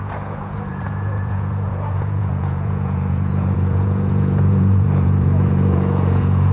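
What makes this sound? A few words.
engine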